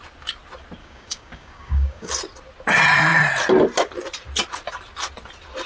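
Eating sounds at a table: scattered light clicks of chopsticks, glasses and containers, with one short, louder breathy sound about three seconds in.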